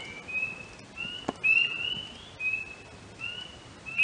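Spring peepers calling: short, high, slightly rising peeps, about one every half second, faint.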